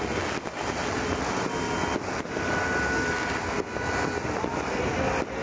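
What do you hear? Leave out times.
Fireworks going off in a dense barrage: many bangs and crackles overlapping with no pause.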